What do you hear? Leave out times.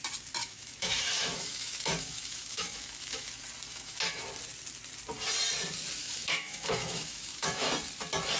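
Metal spatula and food-mover shovel scraping and tapping irregularly on a hot steel flat-top griddle as cold cooked rice is chopped and stir-fried. A steady sizzle runs underneath.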